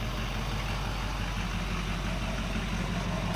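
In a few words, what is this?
diesel engine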